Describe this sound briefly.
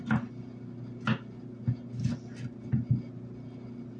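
Chef's knife chopping green bell pepper on a wooden cutting board: irregular knocks of the blade striking the board, coming in short runs with pauses between. A steady low hum runs underneath.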